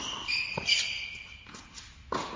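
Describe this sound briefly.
Tennis rally on an indoor court.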